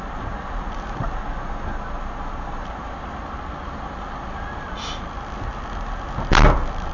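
Low steady rumble of a car's engine and road noise inside the cabin at a crawl in traffic, with one loud sharp thump about six and a half seconds in.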